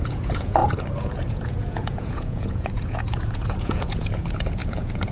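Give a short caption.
Australian Kelpie eating from a glass bowl.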